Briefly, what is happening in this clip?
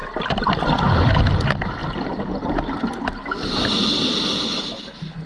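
Scuba diver breathing through a regulator underwater.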